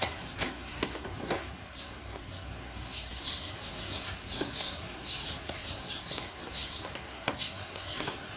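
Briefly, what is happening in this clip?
Plastic side cover of a Honda EX5 motorcycle being pressed and clipped back onto the frame.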